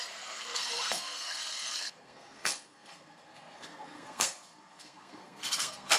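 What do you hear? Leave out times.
Hammer striking a chisel held on a steel motorcycle brake disc over an anvil: sharp metallic clanks, two spaced well apart.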